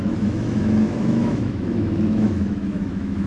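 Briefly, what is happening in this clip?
Motor-vehicle traffic on a wet city street.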